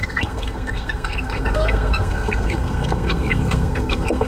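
A brood of 23-day-old chicks eating from a plastic trough feeder: soft peeps and clucks with many small ticks of beaks pecking, and one louder call about four seconds in.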